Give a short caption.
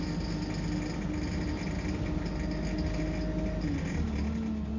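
Wright StreetLite single-deck bus heard from inside the saloon while driving: a steady engine and drivetrain rumble whose pitch steps down and up several times as it shifts and changes speed.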